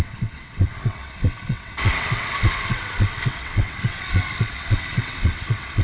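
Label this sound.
soundtrack beat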